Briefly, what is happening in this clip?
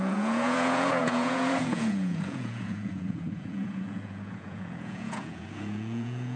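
Off-road 4x4 engine revving.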